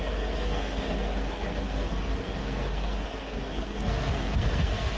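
Steady hum of a room cooling fan, with a few soft low knocks about three-quarters of the way through as a ruler is laid down on the pattern paper.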